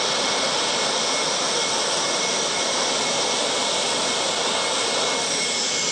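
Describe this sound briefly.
Mirage jet fighters' engines running loudly on the apron, a steady jet roar with high whines.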